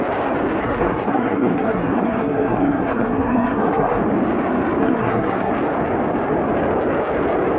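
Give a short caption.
Mitsubishi F-2 fighter's single F110 turbofan engine running loud and steady through a display manoeuvre.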